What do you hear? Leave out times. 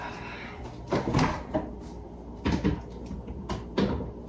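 About half a dozen separate knocks and thumps of someone moving about a kitchen: a bottle being put away and cupboard doors opening and shutting.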